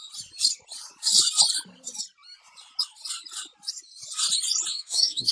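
Parrot chicks calling in a tub of wood shavings: many short, high, raspy chirps in irregular bursts, growing denser and louder over the last two seconds.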